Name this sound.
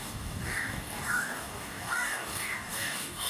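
crow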